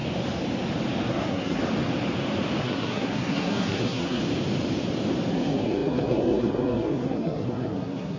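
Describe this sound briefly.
Atlantic surf breaking and washing up the beach.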